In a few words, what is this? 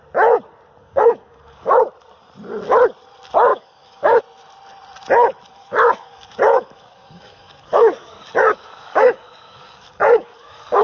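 dog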